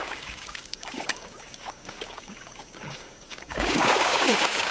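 Water splashing and sloshing in shallow river water as an arapaima is grabbed and wrestled by hand. Small splashes come first, then a loud splash near the end that lasts about a second.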